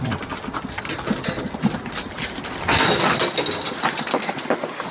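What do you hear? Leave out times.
Two dogs play-fighting.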